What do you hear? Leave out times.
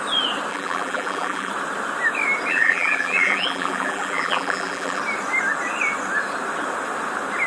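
Steady rush of Hyatung Falls, a 365-metre waterfall.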